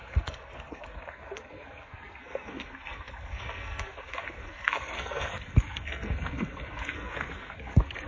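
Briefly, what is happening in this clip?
Wind on the microphone and small waves lapping against the rocks, with scattered knocks and rustles from handling.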